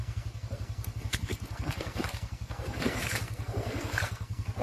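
Quad bike (ATV) engine idling with a steady low throb, while footsteps splash and squelch through a shallow muddy ford about once a second.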